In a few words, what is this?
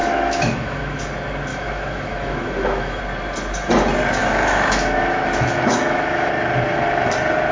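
wooden beam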